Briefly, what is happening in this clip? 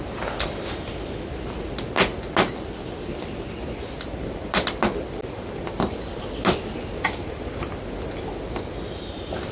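Wood fire crackling: about a dozen sharp, irregular pops.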